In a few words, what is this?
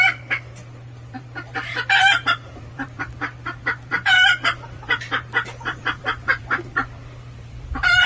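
chicken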